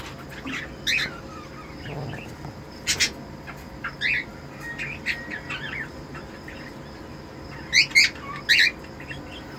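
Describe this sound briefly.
Cockatiels chirping: short, separate chirps scattered throughout.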